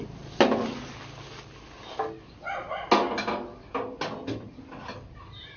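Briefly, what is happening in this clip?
A chrome wire oven rack, still in its plastic wrap, is handled and slid onto the rails of an electric oven. The sound is rustling plastic, metal clinks and several sharp knocks.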